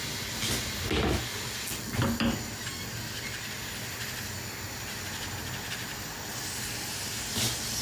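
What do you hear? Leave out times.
Wooden spatula working thick fufu dough in an aluminium pot, with scraping and irregular knocks of the spatula against the pot.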